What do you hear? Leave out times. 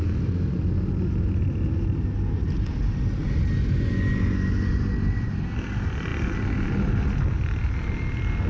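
Steady low rumble of wind on the microphone of a cyclist coasting downhill at speed, mixed with road traffic noise.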